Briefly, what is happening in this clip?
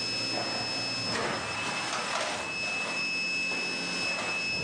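Mitsui Seiki HU63A horizontal machining center running: a loud, steady mechanical hum with scattered clatter.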